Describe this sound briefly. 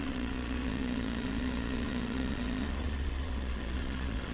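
KTM adventure motorcycle's parallel-twin engine running at a steady road speed, heard from the rider's seat.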